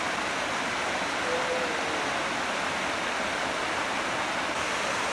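Mountain stream rushing over rocks in small cascades: a steady, even rush of water.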